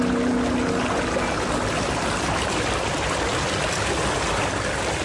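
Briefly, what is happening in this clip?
Irrigation water flowing steadily along an earthen field channel, an even rushing trickle.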